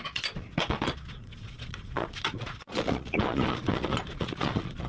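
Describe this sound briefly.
Irregular clinks and knocks of hand tools on metal parts while the hydraulic side of an excavator final drive is fitted and bolted up.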